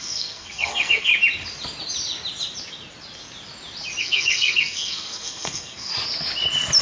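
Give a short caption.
Songbirds singing.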